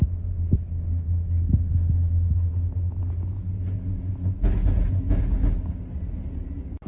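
Steady low rumble inside a moving ski-lift gondola cabin, with a few light knocks, then two louder rushes of noise about four and a half and five and a half seconds in as the cabin passes a lift tower's sheave wheels. The sound cuts off suddenly near the end.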